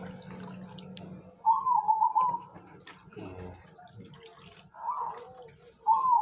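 Caged zebra doves (perkutut) cooing: two loud, rolling, trilled coo phrases about four seconds apart, with a softer coo between them.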